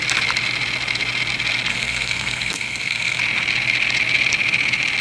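Tiny 1/1000-scale electric train set running: a steady high-pitched whir from its small electric drive, with a few light clicks and one sharper click about two and a half seconds in.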